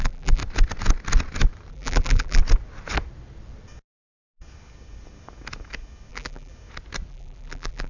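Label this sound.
book pages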